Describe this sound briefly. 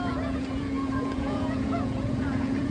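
A steady, low mechanical hum with one unchanging pitch, under the chatter of a crowd of people talking.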